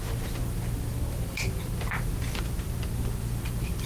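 Scissors snipping the corners of a black thermoplastic splint cuff: a few faint, sharp clicks, the clearest about one and a half seconds in and again half a second later, over a low steady hum.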